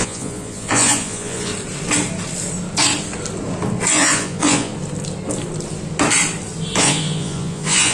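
A metal spatula scrapes and stirs thick vegetable mash on an iron tawa (flat griddle), about eight short scrapes roughly a second apart. A steady hiss stops just under half a second in.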